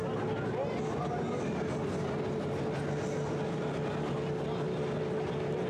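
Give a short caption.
Opel Kadett GSi rally car's engine idling steadily, with voices talking over it.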